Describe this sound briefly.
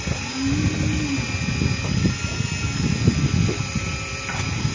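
Electric fishing reel whining steadily as its motor winds in line against a heavy load, over low, gusty wind and water noise around the boat.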